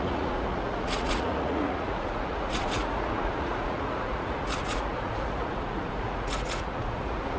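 Camera shutter firing four times, about every two seconds, each shot a quick double click. A photographer is shooting stills as the model changes poses.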